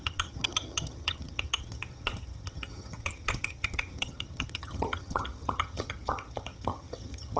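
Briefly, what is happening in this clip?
ASMR mouth sounds.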